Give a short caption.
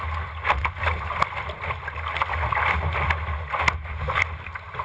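RS600 sailing dinghy planing through chop: water rushing along the hull and spray hitting the foredeck, with frequent sharp slaps over a steady low rumble.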